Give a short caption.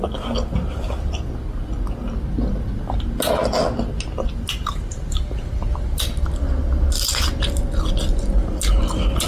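Close-miked chewing of a pork momo dipped in tomato achar, with wet mouth clicks and smacks and a few sharper bites.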